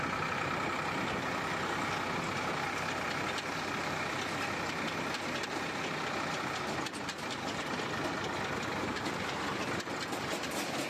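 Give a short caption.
Ford 4000 tractor engine running steadily while the tractor drives along a dirt track, heard close up from the driver's seat.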